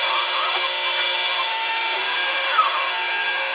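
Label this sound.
electrical hum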